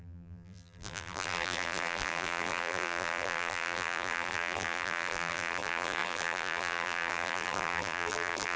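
A brief hush, then an audience starts applauding about a second in, with many hands clapping at a steady level.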